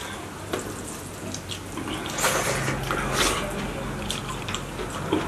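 Close-miked eating sounds: wet chewing and lip-smacking clicks, and fingers mixing rice on steel plates, with two longer, louder wet smacks around the middle.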